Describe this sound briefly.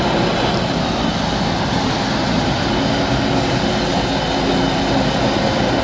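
Truck-mounted mobile crane's diesel engine running steadily, driving the hydraulics as the boom is raised.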